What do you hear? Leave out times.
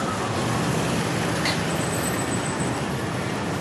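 Street traffic noise: a steady rumble of passing vehicles.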